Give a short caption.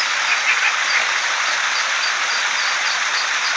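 Small waterfall splashing steadily into a shallow rock pond.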